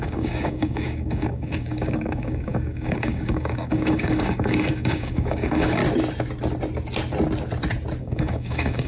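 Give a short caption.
Fingers working at a cardboard figure box: irregular small clicks, taps and scrapes on the card as the flaps are pried open.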